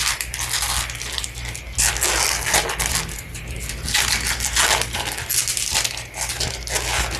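Plastic wrapper of a 2018-19 Upper Deck SP hockey card pack being torn open and crinkled by hand: faint, irregular rips and rustles that die down near the end.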